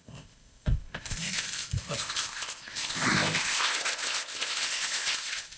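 Foil trading-card pack wrapper crinkling and rustling as it is handled, starting about a second in and loudest a little past halfway.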